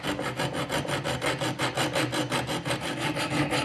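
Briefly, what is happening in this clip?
Hand file rasping against the steel of an old open-end wrench in rapid back-and-forth strokes, filing off rust and shaping the jaw.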